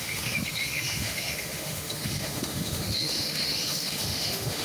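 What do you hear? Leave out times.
Dogs eating rice from plastic bowls: soft, irregular lapping, chewing and muzzle-on-bowl ticks. Faint bird calls sound in the background.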